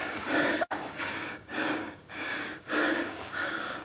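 A man breathing hard, still winded after a set of jumping exercises: quick, regular breaths in and out.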